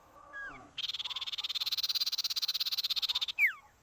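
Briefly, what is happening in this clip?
Common iora singing: a run of sharp whistled chirps, a rapid trill.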